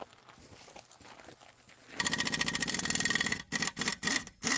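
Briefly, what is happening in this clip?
Pneumatic impact wrench hammering lug nuts off a truck wheel.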